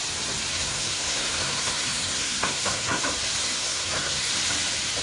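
Ground beef sizzling in a hot frying pan, a steady hiss. From about two and a half seconds in there are a few short knocks and scrapes of a spatula against the pan as the meat is broken up.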